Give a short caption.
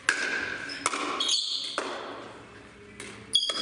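Pickleball rally.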